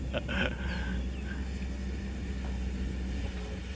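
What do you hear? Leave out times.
Kobelco SK200 excavator's diesel engine running steadily, a low even hum, while the machine swings.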